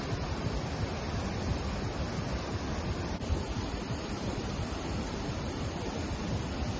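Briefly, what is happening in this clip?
Waterfall: a steady, loud rush of falling water, its tone shifting abruptly a few times.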